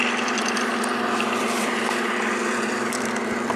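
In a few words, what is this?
machine hum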